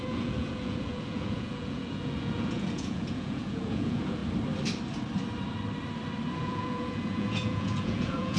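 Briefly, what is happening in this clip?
1954 Hansa-built T4b tram running on its line, heard from on board: a steady rumble with a whine from the drive that sinks a little in pitch.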